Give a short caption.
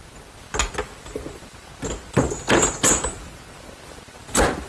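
Scattered light metal clinks and knocks as steel conduit and washers are worked into eye bolts on a wooden swing frame.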